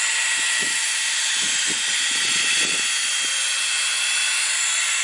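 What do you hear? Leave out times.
Cordless drill running at a steady speed, spinning a soft 3-inch foam polishing pad against a plastic taillight lens under medium-to-light pressure, in the final polishing-compound stage of a taillight restoration.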